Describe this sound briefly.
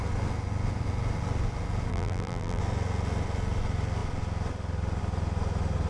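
A Voge 500R's parallel-twin engine running under way.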